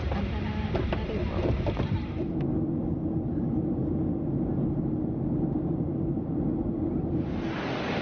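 Jet airliner cabin noise in flight: a steady drone of engines and airflow with a low continuous hum. Near the end it cuts to a brighter hiss.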